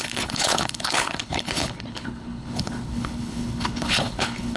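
A foil Pokémon Sword and Shield booster pack wrapper being torn open and crinkled: quick, dense crinkling for about two seconds, then a few faint rustles and one sharp click near the end.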